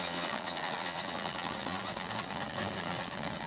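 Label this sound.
crawler tractor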